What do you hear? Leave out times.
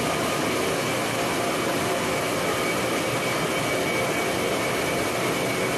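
Corn mill running while grinding corn into grits: a loud, steady machine noise with a constant hum.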